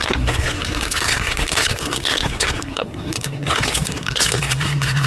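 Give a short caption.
Crinkling and sharp clicking as gloved hands twist apart salvaged 18650 lithium-ion cells, snapping the nickel connecting strips and crackling the plastic wrap.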